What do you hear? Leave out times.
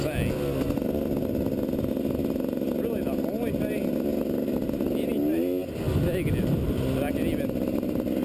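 2012 KTM 250 XC-W single-cylinder two-stroke dirt bike engine running under way.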